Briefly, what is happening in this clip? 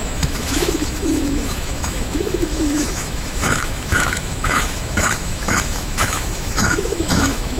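Hand hoe chopping and scraping dry soil.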